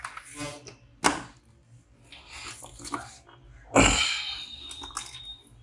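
Hard plastic clicks and rubbing as a Parani M10 intercom unit is handled and fitted onto its mount on a motorcycle helmet shell, with a sharp click about half a second in and a louder knock about three and a half seconds in, followed by a second of scraping.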